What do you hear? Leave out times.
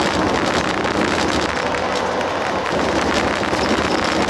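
Limousine bus on the move, heard inside the cabin: a steady wash of tyre and road noise with a faint engine hum, even in level throughout.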